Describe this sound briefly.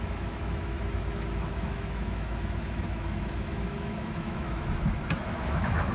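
Docklands Light Railway train running, heard from inside at the front window.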